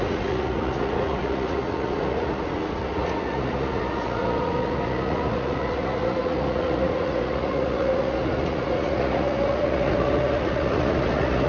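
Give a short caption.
Keihan electric train running, heard from inside the front car: a steady rumble with the traction motors' whine slowly rising in pitch as the train gathers speed, and light clicks from the wheels.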